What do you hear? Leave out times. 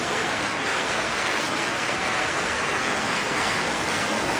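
Steady rush of wind noise over the microphone of a motorcycle-mounted camera cruising at highway speed, an even hiss with no engine note standing out.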